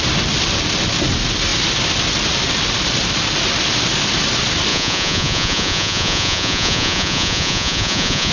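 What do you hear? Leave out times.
Heavy rain beating steadily on a car's windshield and roof, heard from inside the cabin, mixed with the hiss of tyres on the wet expressway.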